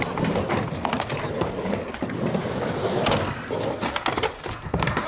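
Skateboards rolling and riding on a ramp, with repeated sharp clacks and knocks of boards and trucks hitting the surface.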